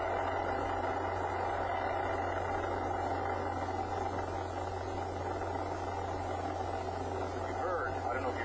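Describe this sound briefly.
Steady rushing roar of an Ariane 5 rocket at liftoff and early climb, its Vulcain main engine and two solid boosters firing, heard through the launch broadcast feed.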